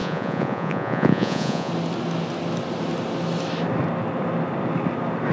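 Steady city traffic noise with a low hum underneath; a rushing swell rises and fades in the middle, like a vehicle going by.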